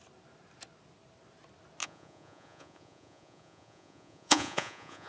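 Barnett crossbow firing: one loud, sharp crack of the release about four seconds in, then a second smack about a quarter second later as the bolt strikes the buck. Rustling in dry leaves follows as the hit deer bolts.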